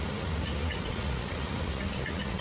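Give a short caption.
Steady low rumble of a laboratory fume hood's exhaust airflow, with a few faint clicks of a glass stirring rod against a test tube as the mixture is stirred.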